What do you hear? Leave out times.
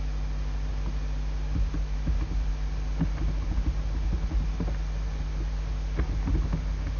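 Steady low electrical hum from the recording setup, with faint scattered clicks of a computer mouse and keyboard.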